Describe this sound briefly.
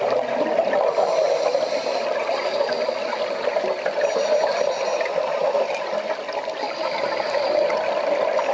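Steady, muffled rush of moving water recorded underwater by the filming camera, with brief faint hisses coming and going.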